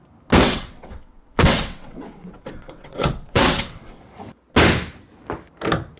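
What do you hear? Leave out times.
RIDGID pneumatic angled finish nailer firing nails one at a time through a door's casing into the jamb and framing: about ten sharp shots at uneven spacing, with lighter clicks between them.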